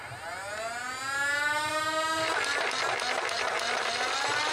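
Nerf Elite Rapidstrike CS-18 overvolted on a 9-volt battery: its flywheel motors spin up in a rising whine. About two and a half seconds in, the blaster fires a fast burst of darts, a quick run of clicks over the whine. The whine starts to fall away right at the end.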